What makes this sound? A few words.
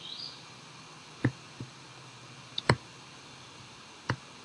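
computer keyboard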